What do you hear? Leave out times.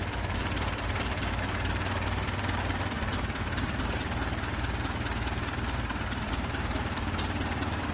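Engine of an original, unrestored 1927 Clydesdale truck idling steadily, running for the first time after being got going that day.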